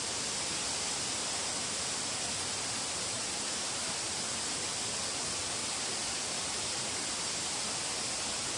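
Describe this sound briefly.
Small waterfall cascading over rocks: a steady rush of water with a bright hiss.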